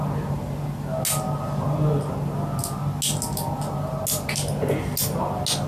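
Lego bricks being handled and fitted together: about a dozen sharp plastic clicks and taps at irregular intervals.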